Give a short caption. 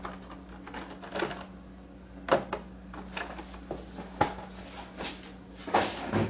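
Scattered light knocks and rustles of handling as carded action figures in plastic blister packs are put down and the next one is picked up, over a steady low hum.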